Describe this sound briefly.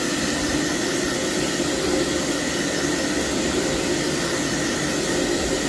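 Handheld hair dryer running steadily, a constant rush of air with a steady hum in it, blowing into a plastic laundry basket to dry a cat inside.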